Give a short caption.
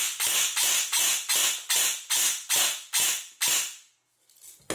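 G&G ARP 556 airsoft electric rifle firing semi-auto in quick succession: one shot.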